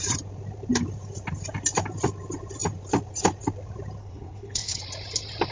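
Metal spatula tapping and pressing a lachha paratha on an iron tawa: a string of irregular light clicks. About four and a half seconds in, a steady sizzle starts as ghee is spooned onto the hot paratha.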